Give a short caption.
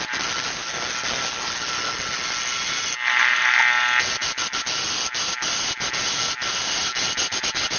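Turning tool cutting a spinning wooden blank on a Harvey wood lathe.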